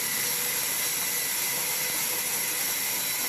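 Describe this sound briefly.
Large sawmill band saw running and ripping a timber slab lengthwise.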